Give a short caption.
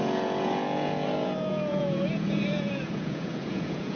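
Inside the cabin of a 2011 Chevrolet Caprice police pursuit car.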